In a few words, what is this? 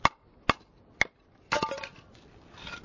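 hatchet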